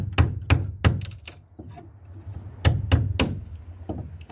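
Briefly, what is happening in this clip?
Hammer knocking on the wooden parts of a plywood boat.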